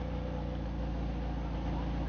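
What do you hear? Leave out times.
McLaren 720S's twin-turbo V8 running at low speed with a steady low note.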